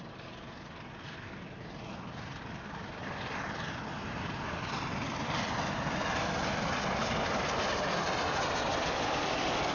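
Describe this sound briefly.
Steam locomotive working a passenger train, its rapid exhaust chuffs growing from faint to loud as it approaches at speed.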